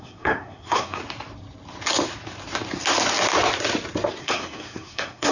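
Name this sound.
packaging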